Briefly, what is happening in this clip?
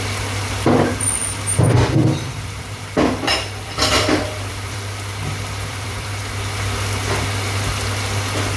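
Chicken sizzling as it fries in a pan, over a steady low hum.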